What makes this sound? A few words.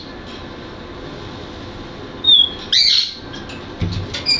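parrot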